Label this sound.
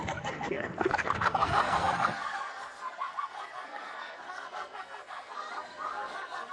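laughter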